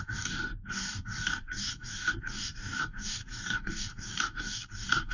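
A 600-grit diamond stone on a KME guided sharpener scraping dry along the S30V steel blade of a Leatherman Charge TTI, in quick even strokes, about three a second. It is a much smoother, finer scrape than that of a coarse stone, as the stone refines an edge that already carries a burr.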